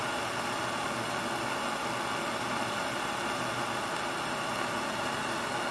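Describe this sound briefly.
Car-wash water spray heard from inside the car: a light, steady hiss of water striking the car's body and windows.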